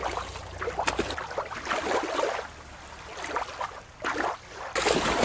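Water splashing and sloshing, at first shallow water at a shoreline. About a second in, it switches to a different recording of water splashing that runs until near the end.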